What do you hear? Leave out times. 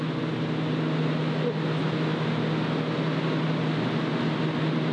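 Refrigeration unit of a meat chiller cold room running.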